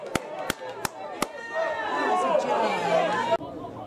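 Five sharp, evenly spaced claps, about three a second, followed by spectators chatting among themselves; the sound drops off abruptly near the end.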